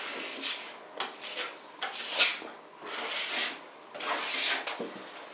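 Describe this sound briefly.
Liquid waterproofing membrane being brushed onto cement backer board: a series of uneven rubbing, scraping strokes.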